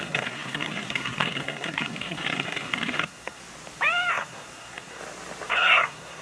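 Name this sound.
cat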